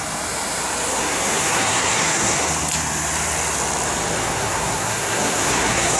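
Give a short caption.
Race convoy cars driving past one after another, their engines and tyres swelling as each goes by.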